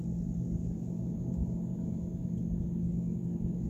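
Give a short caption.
Steady low hum of a boat motor running.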